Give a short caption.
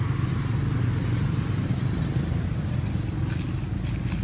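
A steady low motor rumble, like a nearby engine running, throughout.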